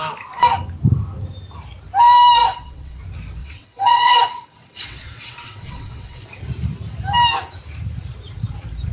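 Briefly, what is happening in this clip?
Poultry calling.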